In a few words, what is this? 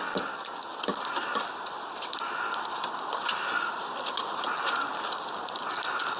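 birds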